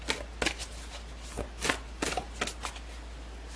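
A deck of tarot cards being shuffled by hand, packets of cards dropped onto the deck in a run of irregular soft clicks.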